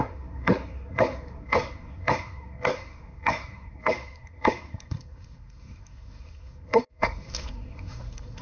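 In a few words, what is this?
machete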